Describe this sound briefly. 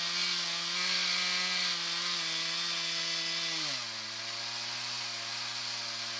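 Two-stroke chainsaw mounted in an Alaskan chainsaw mill, ripping a monkey puzzle log lengthwise.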